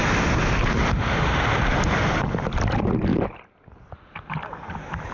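Fast river water rushing and splashing right at an action camera carried through whitewater in a narrow canyon. About three and a half seconds in, the rush drops away sharply to a quiet stretch of small splashes and drips, then builds again near the end.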